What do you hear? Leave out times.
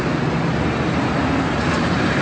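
Steady background din with indistinct voices talking.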